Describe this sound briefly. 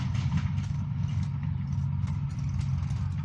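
Diesel engine of a JCB backhoe loader running steadily, a low even drone that holds throughout.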